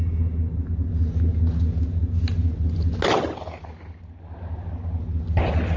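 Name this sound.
pistol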